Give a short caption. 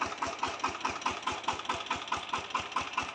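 VST Shakti 130 DI power tiller's single-cylinder diesel engine running at idle with a steady, even beat.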